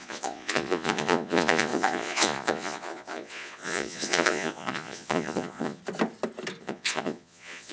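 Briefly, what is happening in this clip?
Hand socket ratchet clicking in quick runs as nuts are run down and tightened on a Ford 8-inch differential housing, with short pauses between runs.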